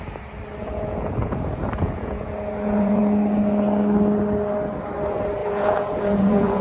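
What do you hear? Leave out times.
Small propeller aircraft on approach overhead: a steady propeller drone with a hum in several tones.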